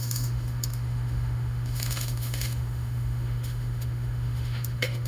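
Liquid bubbling in a frying pan on the stove, crackling and spitting in short scattered bursts over a steady low hum. Another few clicks come near the end as chopped pieces go into the pan.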